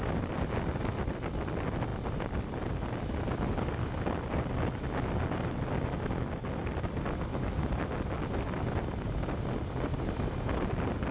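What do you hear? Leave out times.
Steady wind rushing over the microphone of a camera riding on a Yamaha Fazer motorcycle at road speed, with the bike's inline-four engine and its tyres on the wet road running underneath.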